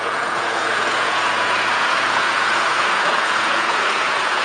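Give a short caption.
An H0-scale model train passing on the adjacent track, its wheels rolling on the rails.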